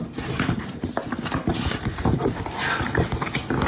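Paperback picture book being handled and turned over: quiet, irregular light clicks and paper rustles.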